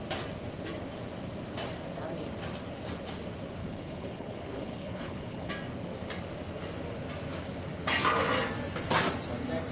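Metal spatula clicking and scraping on a steel teppanyaki griddle in scattered light strokes, over steady restaurant background noise, with a louder burst of noise about seven and a half seconds in.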